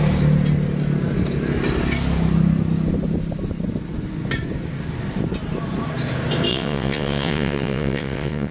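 Road traffic: a motor vehicle engine runs close by, loudest about two seconds in. A few sharp clinks come from steel spatulas against the iron griddle.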